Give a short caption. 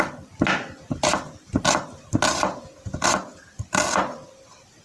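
Knife chopping onions.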